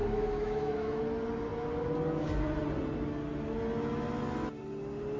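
McLaren twin-turbo V8 hybrid hypercar accelerating hard, its engine note climbing steadily through the revs. Just before four and a half seconds in, the pitch drops at an upshift, and then it climbs again.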